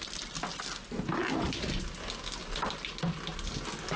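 Water running and splashing out of a newly fitted carbon water filter as it is flushed, to clear the carbon fines that turn the first water red.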